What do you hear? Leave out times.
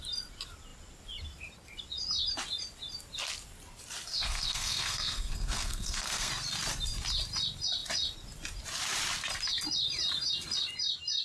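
Birds chirping in long, fast, evenly repeated high trills, with scattered short rustling noises and a low rumble underneath.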